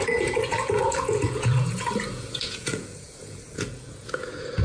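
Water poured from a plastic bottle into a drinking glass, the splashing fading after two or three seconds, followed by a few light clicks of the bottle being handled and a low knock near the end.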